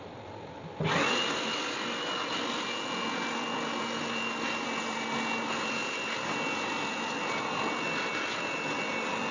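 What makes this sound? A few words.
air blower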